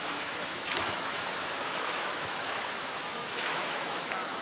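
Water sloshing and splashing in a pool as a polar bear moves through it and dips its head to feed, with a steady watery hiss and a few brief splashes.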